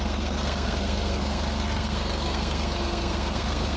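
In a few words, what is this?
tractor engine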